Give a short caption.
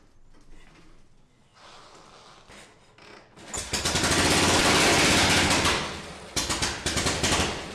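Pan/shovel Harley-Davidson V-twin of a 1965 chopper running unevenly, with rapid popping firing pulses.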